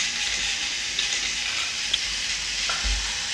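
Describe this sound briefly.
Steady hiss.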